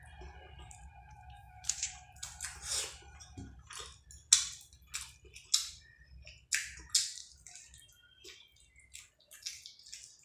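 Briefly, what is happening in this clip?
Close-up eating sounds: fingers squishing and mixing rice with curry gravy on a plate, and wet chewing with lip smacks.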